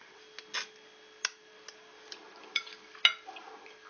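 Fork stirring tagliatelle among mussels in a frying pan, with several sharp clicks of the fork and mussel shells knocking against the pan and each other.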